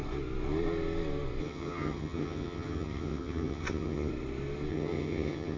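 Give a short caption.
Stunt sportbike engine revving up and down as the rider works the throttle.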